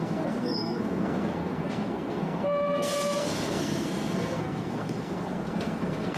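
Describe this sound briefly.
Kobe Electric Railway 1100-series electric train running on the rails, heard from inside the cab: a steady rumble of wheels and running gear as it pulls out of a station.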